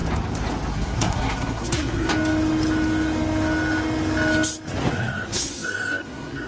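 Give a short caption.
Diesel engines of concrete mixer trucks running.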